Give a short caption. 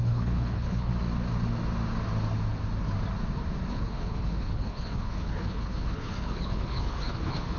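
Street traffic: a steady low rumble of road vehicles.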